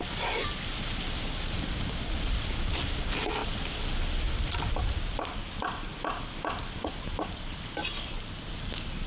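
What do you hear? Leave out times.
Large chef's knife cutting the tough rind off a whole pineapple, in bursts of rasping, scraping strokes.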